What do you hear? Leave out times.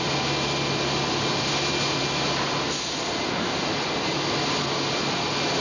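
Loud, steady din of paper mill machinery in the finishing area, a constant roar with a few faint steady whines on top.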